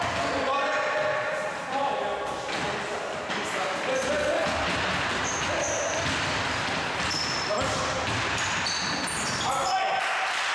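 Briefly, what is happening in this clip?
Basketball bouncing and being dribbled on a wooden gym floor during a game, repeated thuds throughout, with players shouting in the reverberant hall.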